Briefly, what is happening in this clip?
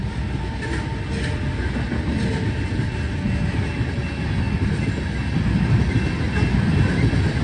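Freight train rolling past: a steady low rumble from the train.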